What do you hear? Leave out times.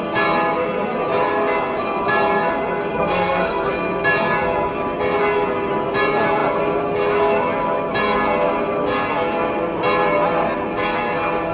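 Church bells pealing continuously, a rapid run of evenly repeated strikes with overlapping ringing tones.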